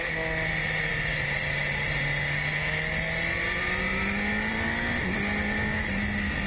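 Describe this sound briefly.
Onboard sound of a BMW S1000XR's inline-four engine under way on a winding road. The engine note rises and falls as the rider opens and closes the throttle through the bends, with a few abrupt steps in pitch, over a steady high hiss.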